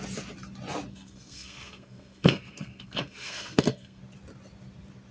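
Pencil strokes scratching on paper on a clipboard, in several short passes, with a few light knocks, the loudest about three and a half seconds in. A low steady hum runs underneath.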